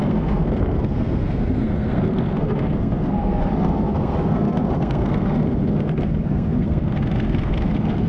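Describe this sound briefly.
Steady, loud wind rush on the microphone of a camera riding a steel roller coaster at speed, over the low rumble of the train on its track.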